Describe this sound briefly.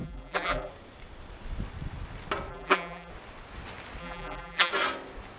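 Metal spatula scraping and clinking on the steel top of a 28-inch Blackstone griddle while spreading shredded frozen hash browns. About five strokes, each with a short metallic ring.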